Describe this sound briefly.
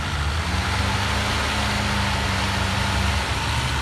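Engines of off-road 4x4s working under load during a tow-strap recovery of a UAZ-469 stuck in sand.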